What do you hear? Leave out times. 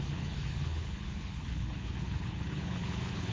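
Side-by-side UTV engine running on the trail, revving up and down with the throttle.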